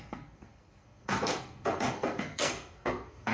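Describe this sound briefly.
Butcher's meat cleaver chopping beef on a thick wooden chopping block. A few scattered blows come first.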